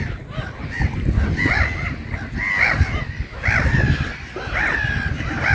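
A flock of waterbirds, gulls and mallards, calling at the water's edge: short harsh cries, many overlapping, a new one about every half second, over a low rumble.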